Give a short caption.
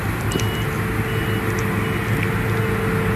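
Claas Jaguar forage harvester running steadily under load while chopping maize, a constant engine drone with a steady whine.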